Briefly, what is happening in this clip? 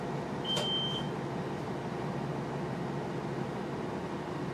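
Cabin noise of a 2017 Nova Bus LFS diesel city bus, its Cummins L9 engine running under a steady low rumble and hiss.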